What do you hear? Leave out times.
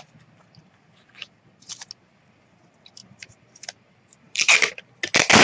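Clear tape being handled and torn.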